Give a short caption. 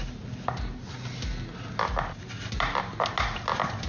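Irregular metallic clicks, taps and scrapes of a wrench and steel parts being worked on a motorcycle's front fork yoke, some in quick runs, as the fork bolts are fitted and tightened.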